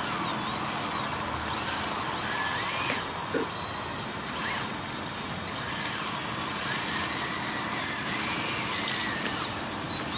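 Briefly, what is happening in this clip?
1:16 Komatsu PW180 RC model wheeled excavator working: a steady high-pitched electric motor whine that cuts out briefly a few times. Over it come repeated shorter whines that rise, hold and fall as its other motors start and stop.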